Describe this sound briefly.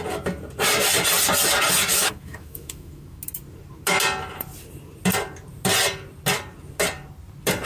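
Metal tongs scraping and clinking against a stainless steel tray and the silver pencil parts in it, in irregular bursts.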